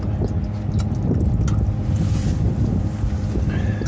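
Hands working a plastic union nut on hot tub heater plumbing loose, with irregular clattering and scraping, over a steady low hum and wind on the microphone.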